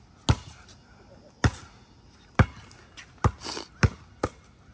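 A basketball bouncing on a concrete pad: six sharp bounces, the gaps between them shortening from about a second to under half a second.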